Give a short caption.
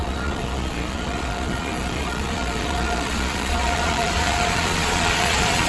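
EV-E301 series battery-electric train pulling out of a station: the electric traction whine and rolling noise grow steadily louder as it picks up speed.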